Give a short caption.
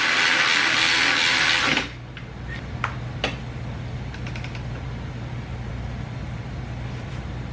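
Milwaukee M12 cordless ratchet running a bolt tight on an electric scooter's rear swingarm, in two spells.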